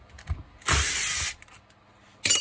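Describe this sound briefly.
Cordless driver spinning in three short bursts as it undoes the gear-housing screws of an angle grinder.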